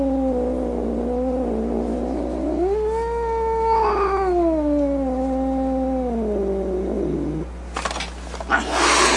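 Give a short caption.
Domestic cat caterwauling: long, wavering yowls that bend up and down in pitch, a typical angry or threatening cat call.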